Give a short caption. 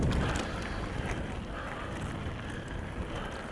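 Nukeproof Scalp downhill mountain bike rattling and clattering over a rocky gravel trail, with dense clicks of tyres, chain and frame.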